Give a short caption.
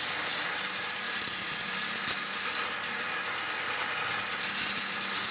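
Wood lathe running steadily as a hand-held turning chisel cuts into a spinning wooden spindle, a continuous scraping of shavings over the steady hum of the lathe's motor.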